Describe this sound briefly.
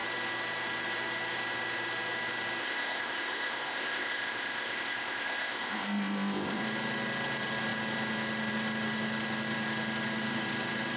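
Milling machine spindle starting up with a short rising whine.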